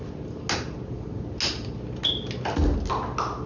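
Sharp plastic clicks from a hand-held action figure being worked, its parts clicking: two single clicks about a second apart, then a quicker run of clicks with a soft thump near the end.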